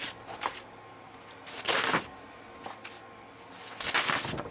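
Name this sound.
paper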